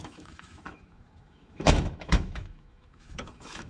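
Steel door of a square-body Chevy pickup being worked: a few light clicks from the handle and latch, then two heavy clunks about half a second apart, about two seconds in.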